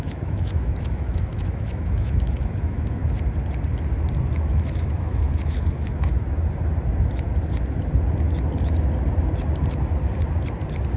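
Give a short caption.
Barber's scissors snipping hair cut over a comb: many quick, crisp snips in irregular runs, over a steady low rumble.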